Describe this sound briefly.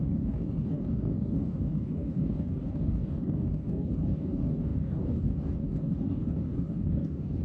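Cabin noise of a Boeing 737-800 during its takeoff roll, heard inside the cabin over the wing: its two CFM56-7B engines run at steady high power over the low rumble of the roll, and a faint engine whine slowly rises in pitch.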